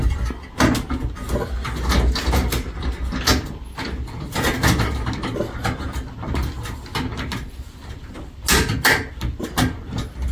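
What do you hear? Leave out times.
LED tube being fitted into a fluorescent fixture: its pins scraping and clicking in the plastic end sockets as it is pushed up and twisted into place.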